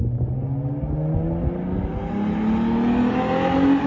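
Hyundai Genesis Coupe's 3.8-litre V6 with its muffler deleted, accelerating: the exhaust note climbs steadily in pitch as the revs rise.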